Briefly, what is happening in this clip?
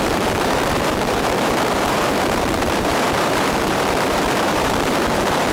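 Steady, loud rushing noise with no tone, rhythm or change, heard on the onboard audio feed of an FPV model plane in flight.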